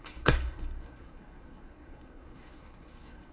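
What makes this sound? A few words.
trading cards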